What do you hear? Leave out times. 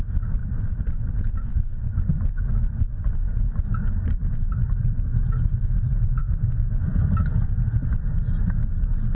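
Steady low rumble of wind buffeting the microphone and wheels rolling over a dirt trail as a dog pulls a dryland mushing rig along at speed, with scattered small ticks of gravel.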